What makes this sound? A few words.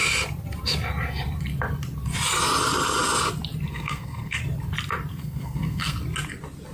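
eating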